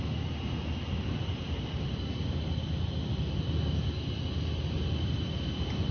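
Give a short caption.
Plastic recycling pelletizing line running: a steady low machine drone with a thin, steady high whine above it.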